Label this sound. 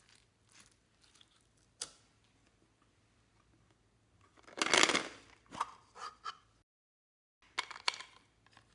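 slime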